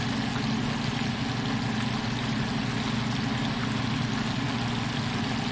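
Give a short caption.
Flour-coated bluegill fillets deep frying in canola oil in a frying pan: a steady, crackling sizzle, with a low hum underneath.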